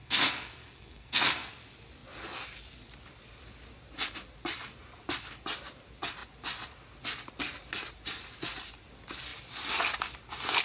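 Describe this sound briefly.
Slime squished by hand, with scattered sticky crackles.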